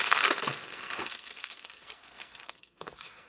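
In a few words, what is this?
plastic wrapping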